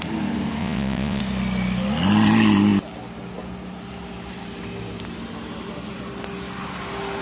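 A McLaren supercar's engine running as it drives slowly in, with a short, loud rising rev about two seconds in that cuts off abruptly. Then a Ferrari 458 Spider's V8 running steadily at low speed as it rolls past.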